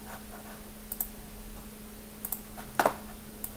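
Scattered clicks of a computer mouse and keyboard, a few single and doubled presses, the loudest about three seconds in, over a faint steady electrical hum.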